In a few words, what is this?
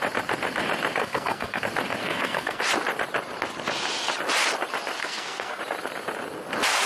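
wind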